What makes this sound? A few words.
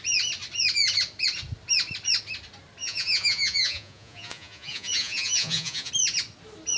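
bird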